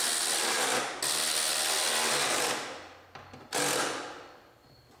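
Cordless power driver running in the fog light's mounting fasteners: two steady runs back to back, then one short burst about four seconds in.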